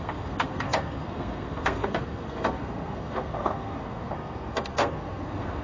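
Ram Power Wagon's engine idling steadily, with irregular sharp metallic clicks and knocks as the Warn winch hook is handled and pulled out of the bumper fairlead; the loudest knock comes about four and a half seconds in.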